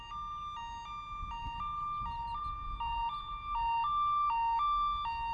Keelung, Taiwan - Emergency ambulance
Emergency ambulance, Sony PCM D50 + Soundman OKM II
基隆市 (Keelung City), 中華民國